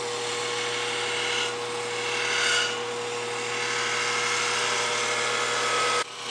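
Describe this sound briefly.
Wood lathe running with a steady motor hum while hand-held turning tools cut the spinning white oak block, giving stretches of loud scraping, shaving noise that start and stop as the tool is pressed into the wood and lifted off.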